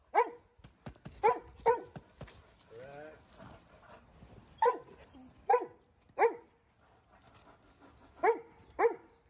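A dog barking: single short, sharp barks at irregular spacing, about eight in all, with quieter gaps between.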